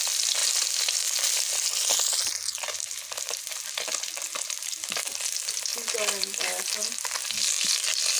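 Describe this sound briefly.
Taki fish (spotted snakehead) sizzling steadily as they fry in hot oil in a karahi, with a metal spatula now and then turning and scraping them.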